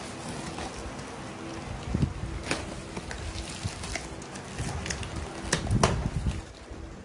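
Scissors cutting through a cardboard box and its packing tape, with cardboard flaps and foam sheets being pulled and handled; a few sharp crackling knocks stand out, the loudest about six seconds in. A faint steady hum runs underneath.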